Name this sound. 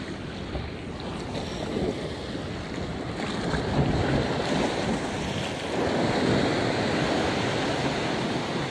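ocean waves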